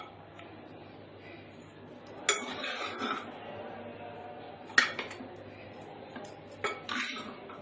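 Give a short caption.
Metal spoon clinking and scraping against the inside of a pressure cooker pot while chicken pieces are fished out of the gravy: a handful of short, irregular clinks.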